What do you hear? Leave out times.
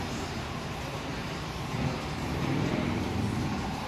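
Metro train E10 standing at the platform, its onboard equipment giving a steady low hum over general station noise.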